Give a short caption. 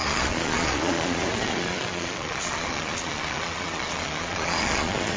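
A heavy truck's engine running steadily.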